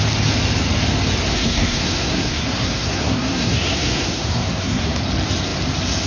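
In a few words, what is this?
frying food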